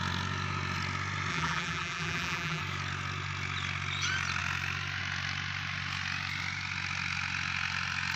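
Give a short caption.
Diesel farm tractor running steadily under load while pulling a plough through dry soil.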